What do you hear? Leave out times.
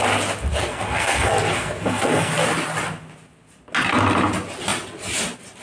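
Plastic wrap and foam packing sheet rustling and crinkling as a taped cardboard parcel is torn open and its padding pulled out.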